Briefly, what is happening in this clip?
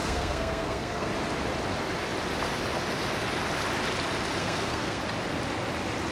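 Pardo 50 motor yacht running past at speed: a steady rush of water from its bow wave and wake, with a low engine hum underneath.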